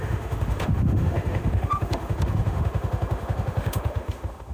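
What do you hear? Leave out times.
Motorbike engine running as it is ridden over a rough dirt track, with scattered knocks and rattles.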